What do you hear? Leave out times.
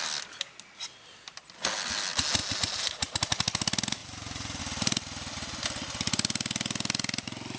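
BMW trial motorcycle engine being started.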